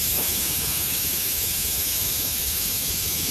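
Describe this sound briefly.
Steady hiss of compressed air leaking from a shop air line.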